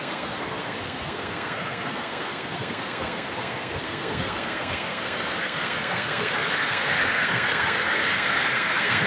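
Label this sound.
rushing water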